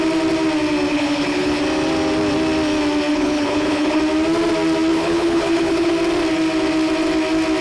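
Racing quadcopter's brushless motors and propellers whining loudly, heard through the onboard action camera; the pitch dips slightly and rises again as the throttle changes, climbing near the end.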